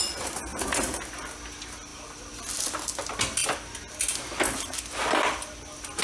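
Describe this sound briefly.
Scattered metal clinks and knocks from the car's lower frame member and hand tools as it is worked free.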